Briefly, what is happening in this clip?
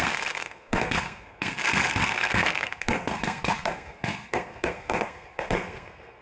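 Consumer fireworks finale: a dense, rapid barrage of overlapping bangs from aerial shells and cakes going off.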